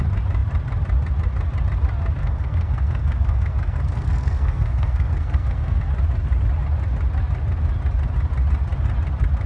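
Vintage two-cylinder John Deere tractor engine running steadily with a rapid, regular popping while it pulls a weighted sled.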